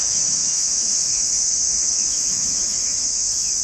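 Insect chorus: a steady, high-pitched buzz that starts abruptly and holds at an even level, with a few faint bird chirps near the end.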